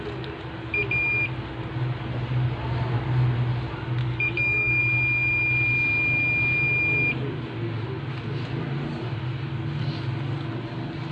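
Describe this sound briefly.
Fluke 116 multimeter's continuity beeper, sounding as the test probes touch points on a TV power supply board. It gives two quick chirps.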